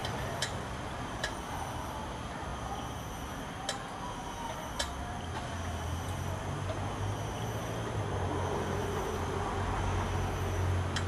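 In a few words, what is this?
traffic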